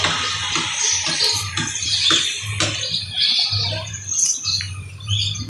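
Small birds chirping in short, scattered calls over a low hum that comes and goes.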